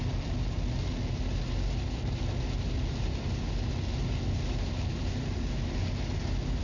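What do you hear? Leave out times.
Heavy rain beating on the roof and windscreen of a Toyota Kijang LGX, heard inside the cabin as a steady hiss over the low drone of the engine and tyres at highway speed on a flooded road.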